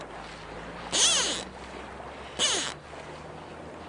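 Fly line swishing through the air as a fly rod is cast: three sharp swishes about a second and a half apart, over a faint background of running water.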